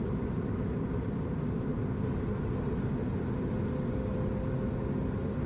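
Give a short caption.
Steady cabin drone of an Airbus A220 in flight, heard from inside the cabin: the rumble of its Pratt & Whitney PW1500G geared turbofans and the rush of air.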